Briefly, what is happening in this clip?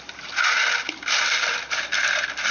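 Wet creek gravel and stones grinding and rattling in a hand-worked sieve on top of a bucket, as the gravel is sieved for gemstones.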